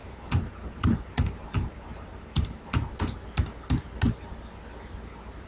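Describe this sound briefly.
Typing on a computer keyboard.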